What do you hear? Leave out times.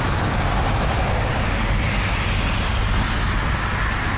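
City road traffic: a steady rumble of engines and tyres.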